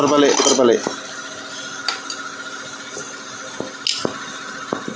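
A few light, scattered metallic clicks and taps as small engine parts are handled, over a faint steady background hum.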